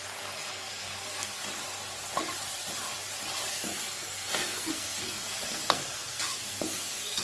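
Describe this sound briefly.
Wooden spatula stirring a thick, moist semolina-and-colostrum mixture in a stainless steel kadhai, with scattered scrapes and clicks of the spatula against the steel. Under it a steady sizzle as the last of the milk's water cooks off.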